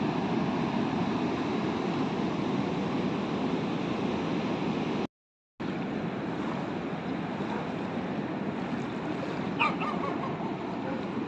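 Sea surf: a steady wash of waves breaking on an offshore reef and lapping at a shallow pebbly shore. It cuts out for about half a second midway, and a brief, sharp, high-pitched sound stands out about nine and a half seconds in.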